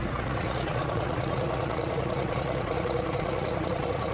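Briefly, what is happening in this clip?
Cummins diesel engine idling steadily, its exhaust coming out of a stack through the hood and heard from inside the cab.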